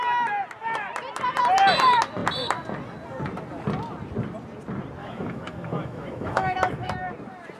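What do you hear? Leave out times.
Many high-pitched girls' voices shouting and calling out over one another across the field.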